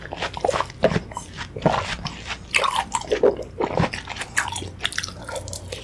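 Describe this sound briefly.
Close-miked eating of watermelon fruit punch: biting and chewing soft, juicy watermelon and fruit chunks, with wet squishing and irregular clicking mouth sounds.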